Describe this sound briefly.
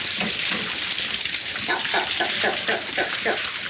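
Water gushing and spraying steadily from a leaking pipe, heard through an old film soundtrack.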